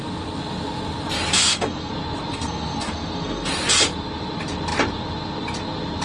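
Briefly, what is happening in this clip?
Steady hum of a VL80 electric locomotive's machinery heard inside its cab, made of many fixed tones over a constant noise.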